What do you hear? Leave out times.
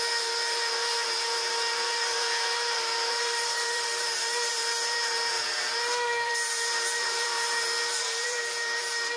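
Electric grinder running with a steady high whine over a gritty hiss, grinding the mill scale off a quarter-inch steel plate.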